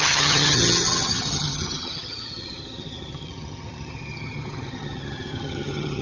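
Turbocharged Honda four-cylinder coming off a rev: a loud rush of turbo flutter as the throttle closes, then the revs fall back to a steady idle. A high turbo whistle glides slowly down as it spins down. The turbo exhausts through a short open pipe.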